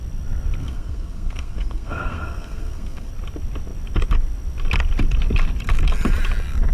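Irregular clicks, knocks and rustles of a fish and a plastic measuring strip being handled against a plastic fishing kayak, over a low rumble of wind on the microphone.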